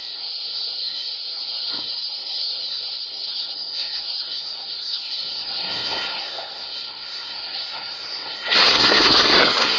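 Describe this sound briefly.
A steady high hiss.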